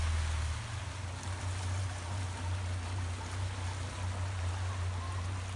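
Motorboat under way: its engine makes a low steady drone under the hiss of water churned up in the wake.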